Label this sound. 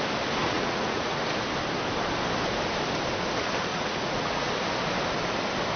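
ocean surf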